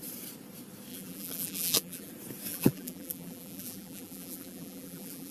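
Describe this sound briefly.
Flesh and Blood trading cards being leafed through by hand: soft swishes and clicks of card sliding against card, in scattered bursts.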